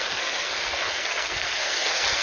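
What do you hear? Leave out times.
Small mountain creek running, a steady rushing of water that grows gradually louder.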